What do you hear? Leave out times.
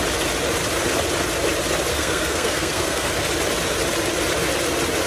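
Tubewell water gushing steadily from a large outlet pipe into a concrete tank, a continuous rushing noise with a low rumble under it.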